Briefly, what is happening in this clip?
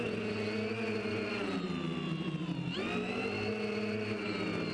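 Quadcopter's four Tiger MT2216-9 1100kv brushless motors spinning APC 9x4.7 propellers, a whirring whine whose pitch rises and falls with the throttle.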